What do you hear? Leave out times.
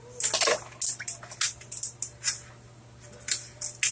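Ice cubes being scooped and dropped into a plastic bowl of water: a string of irregular clinks and rattles with short gaps between them.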